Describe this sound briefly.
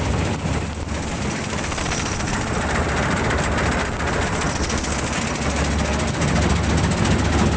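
Combine harvester running steadily, its engine and machinery giving a continuous low hum.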